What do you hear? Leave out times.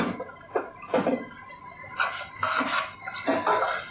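A white spoon stirring boiling oats, clinking and scraping against the side of a stainless steel pot in about ten irregular knocks.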